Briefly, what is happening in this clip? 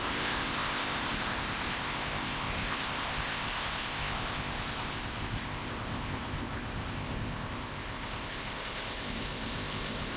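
Heavy rain falling steadily on a city street, with the hiss of car tyres on the wet road swelling and fading several times as vehicles pass.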